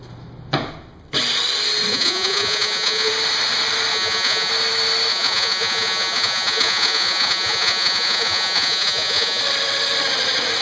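A Festool Domino joiner switched on, its motor whining up in pitch over about a second and then running steadily together with the rush of the dust extractor hooked to it, while it cuts 8 mm slots in a wooden rail. A single sharp click comes just before it starts.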